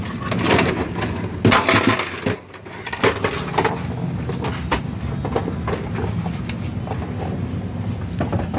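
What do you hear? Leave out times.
Plastic housing and parts of a Brother DCP-T700 inkjet printer clicking and knocking as they are handled and fitted together, in irregular sharp clicks and clatters over a low steady hum.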